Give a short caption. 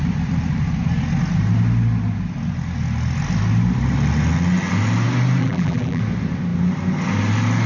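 Dodge Charger engine on a chassis dyno. It gives a series of short throttle blips.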